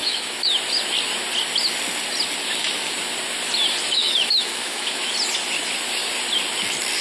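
Songbirds chirping: many short, high notes sliding downward, scattered irregularly over a steady outdoor hiss.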